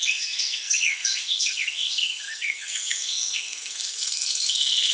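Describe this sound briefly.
A dense chorus of small songbirds singing from the wetland reeds and woods, with rapid, repeated high notes overlapping.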